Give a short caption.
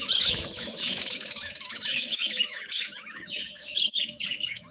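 A flock of budgerigars chattering and chirping.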